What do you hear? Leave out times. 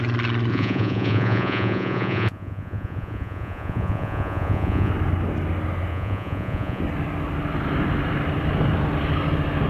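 Supermarine Spitfire's V12 piston engine running as the fighter flies low past.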